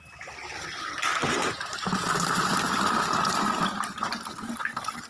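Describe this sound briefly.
Water splashing and trickling.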